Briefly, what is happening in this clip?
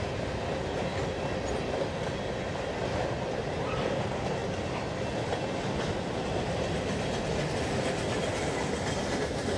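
Freight train cars rolling past close by, tank cars and covered hoppers: a loud, steady rumble of steel wheels on rail with repeated clicks as the wheels cross rail joints.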